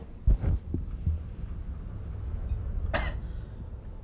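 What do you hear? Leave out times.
A person coughing.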